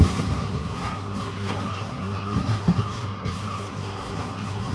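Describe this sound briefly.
Sponge rubbing cream cleaner over a stainless steel sink to polish it, with a few light knocks, over a steady low hum.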